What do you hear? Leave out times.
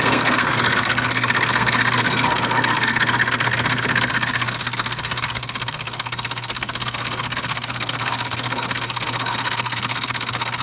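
Electric motor driving a 1959 Meadows Mill 8-inch stone gristmill, running steadily with a constant hum while the millstones grind shelled corn fed in from the shoe.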